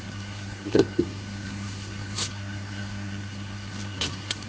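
Light knocks and clicks as a wall-mounted face-recognition access-control terminal is handled and pressed against the wall: two soft knocks about a second in, a short scrape near the middle, and two sharp clicks near the end, over a steady low hum.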